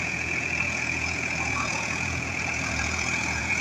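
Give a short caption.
Sonalika tractor's diesel engine running steadily under load as it drags a nine-tyne cultivator through wet, muddy ground.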